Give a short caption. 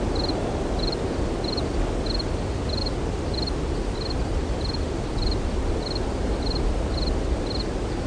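Outdoor field ambience: a steady low rushing noise.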